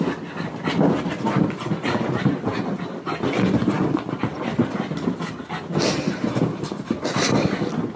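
A small dog panting hard as it dashes about, with a few sharp knocks, the loudest about a second in and again near the end. The panting fades off shortly before the end.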